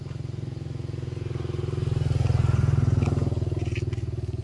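A motor vehicle's engine running with a fast, even pulse as it passes along the road, growing louder to a peak about three seconds in and then easing off.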